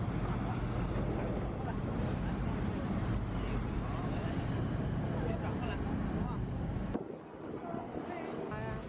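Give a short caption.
Steady low drone of a ferry's engine mixed with wind on the microphone, with voices talking in the background.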